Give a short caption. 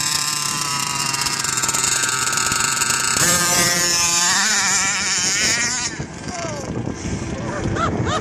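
Small two-stroke petrol engine of a quarter-scale RC drag car: a few short bursts as it catches.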